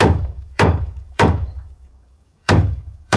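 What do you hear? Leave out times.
Hammer blows: sharp, repeated strikes, each with a deep thud that dies away quickly, in runs of two to seven hits with short pauses between runs.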